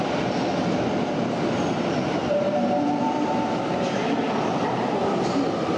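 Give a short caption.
Electric trains in an underground station.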